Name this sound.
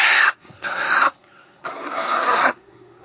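chicken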